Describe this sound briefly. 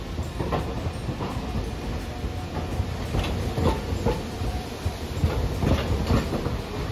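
Hiroden streetcar No. 813, a single-car tram, rolling slowly over the station's points and crossings. Its wheels clack irregularly over the rail gaps above the low rumble of the car.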